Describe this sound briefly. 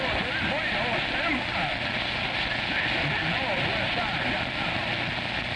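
CB radio receiver on the 11-metre band playing distant single-sideband stations.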